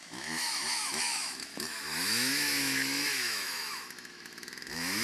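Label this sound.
chainsaw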